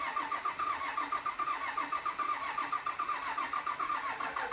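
Rebuilt Doosan excavator diesel engine turning over on its starter, a steady rhythmic chugging of about eight beats a second as it is cranked to start.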